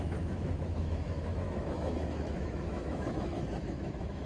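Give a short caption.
A diesel-hauled freight train passing close at high speed.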